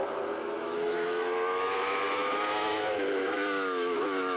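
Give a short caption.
Open-cockpit sports-prototype race car's engine at high revs.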